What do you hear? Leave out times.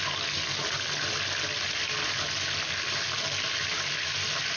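Breaded chicken pieces frying in hot oil in a pan: a steady, even crackling sizzle. The chicken is still cooking toward golden brown, a few more minutes from done.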